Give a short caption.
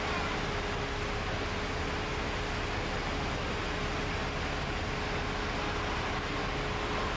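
Steady road and traffic noise heard from the open top deck of a moving double-decker sightseeing bus.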